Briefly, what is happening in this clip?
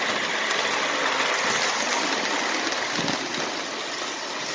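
Two Lionel O-gauge electric toy trains, a prewar 264E and a postwar 221 with passenger cars, running on tubular three-rail steel track. Their wheels and motors make a steady rumbling whir that swells and eases as they come past, with a few sharp clicks over the rail joints and switches.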